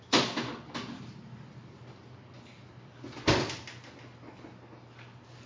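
Refrigerator door pushed shut with a knock just after the start, then a second sharp knock about three seconds later, over a faint steady low hum.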